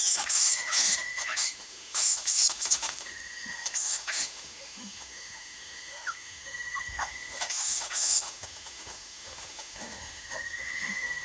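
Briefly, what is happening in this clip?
Dog and cornered bat scuffling among rocks and leaves.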